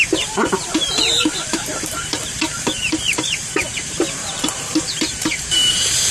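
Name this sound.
chicken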